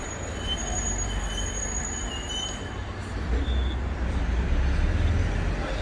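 Low rumble of road traffic with heavy vehicles, swelling about three and a half seconds in and again near the end.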